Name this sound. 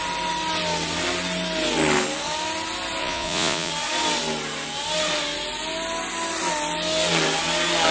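RC helicopter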